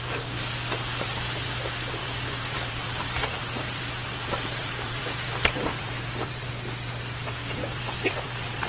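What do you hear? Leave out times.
A steady hiss with a low hum.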